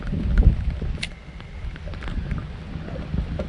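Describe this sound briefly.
Wind buffeting the microphone in gusts.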